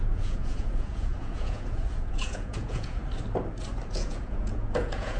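Cardboard being handled: a helmet box shifting and scraping inside an open corrugated shipping carton, with the flaps rustling and a few light knocks.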